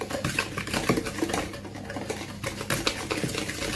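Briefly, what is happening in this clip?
Hand whisk beating flour into yogurt cake batter in a plastic bowl: a fast, continuous clicking and scraping of the wires against the bowl.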